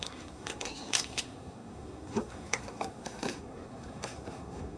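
Crinkling and a few sharp little clicks and taps from handling a small plastic sachet of granular drink powder and a titanium bottle, with a cluster of crisp rustles about a second in.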